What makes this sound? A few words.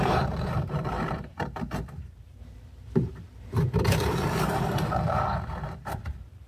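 knife sharpening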